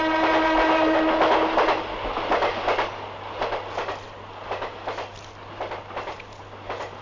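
Train horn sounding one long steady note, then train wheels clacking over rail joints at about two to three clacks a second, fading away.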